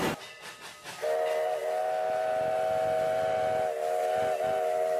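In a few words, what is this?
steam locomotive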